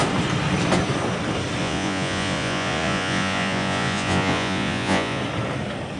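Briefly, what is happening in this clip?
GWR Manor class 4-6-0 steam locomotive passing close by with its train, steam hissing as the engine goes past.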